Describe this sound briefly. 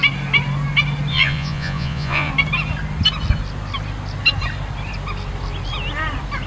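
Wetland birds calling: many short, repeated calls.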